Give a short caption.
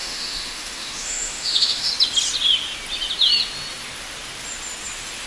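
Birds chirping and calling outdoors: many short, quick high calls that slide up and down, some in fast trills, over a steady faint hiss.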